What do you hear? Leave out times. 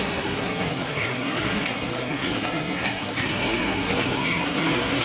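Core veneer composer machine running: a steady mechanical clatter of its belt conveyors under a continuous hum, with a few sharp clicks now and then.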